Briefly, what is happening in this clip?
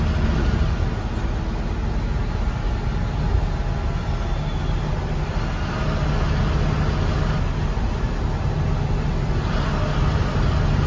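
AC sleeper coach cruising on a highway, heard from inside the bus: a steady low engine drone with tyre and road noise.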